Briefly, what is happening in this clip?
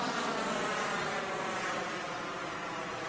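ENJET E160 model jet turbine of a 2.2 m radio-controlled J-10B running at high power as the jet takes off and climbs away, with a sweeping, phasing whoosh as its distance changes.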